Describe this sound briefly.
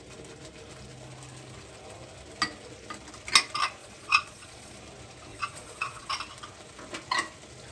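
Spatula stirring masala and freshly added yogurt in a black iron kadai over a low, steady sizzle.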